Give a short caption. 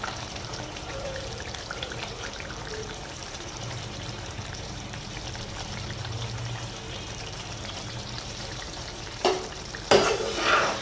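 Paneer curry sizzling and simmering in a frying pan.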